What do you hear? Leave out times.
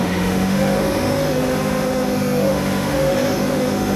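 Forklift engine running, its pitch rising and falling several times as it lifts a full bulk bag.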